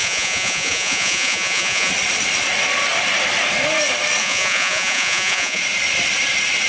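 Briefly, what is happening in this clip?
Sawmill band saw cutting lengthwise through a large log: a steady high whine with a hiss as the blade runs through the wood.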